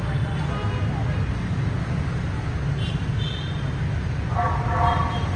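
Dense street traffic of motorbikes and cars, a steady low engine rumble throughout. Short high horn beeps sound about three seconds in, and a louder horn sounds for about half a second near the end.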